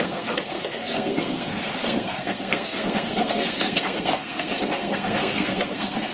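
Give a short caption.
Steam-hauled passenger coaches running along the line, heard from a carriage window: a steady rolling rumble with the wheels clicking over the rail joints.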